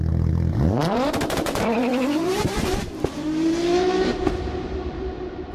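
A car engine revving up hard, its pitch climbing three times and dropping back between climbs like gear changes, with a burst of sharp crackles between a half and one and a half seconds in. It then settles into a steady tone that fades out.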